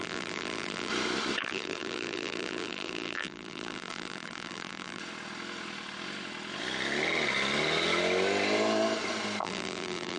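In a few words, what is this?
motorcycle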